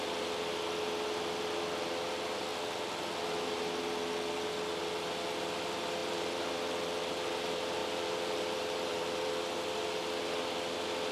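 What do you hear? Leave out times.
Steady drone inside the cabin of a light single-engine airplane: engine and propeller noise mixed with airflow, with the engine throttled back for power-off stall practice. A few steady humming tones sit in the drone.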